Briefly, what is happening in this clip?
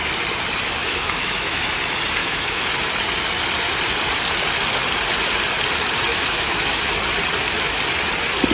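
A dense mass of baby catfish splashing and churning at the water's surface as they feed: a steady hiss of fine splashing.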